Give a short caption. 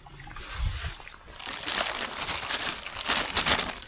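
Water trickling and dripping.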